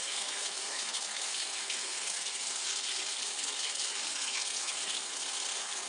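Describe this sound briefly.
Kitchen faucet running a steady stream into a stainless steel sink, the water splashing over a small puppy and the hands rinsing it.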